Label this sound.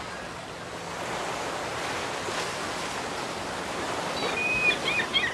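ocean waves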